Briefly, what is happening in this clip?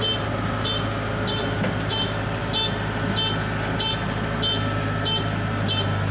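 Kubota combine harvester's diesel engine running steadily.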